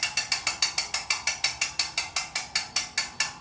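Bicycle rear hub freewheel clicking, its pawls ticking quickly and evenly at about seven clicks a second.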